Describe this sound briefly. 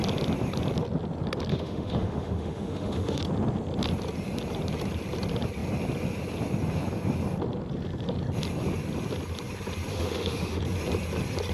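Wind noise on the action camera's microphone and the rumble of a mountain bike's tyres over a dirt trail at speed, with frequent short clicks and rattles.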